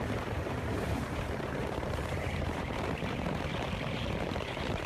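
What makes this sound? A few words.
motorcycle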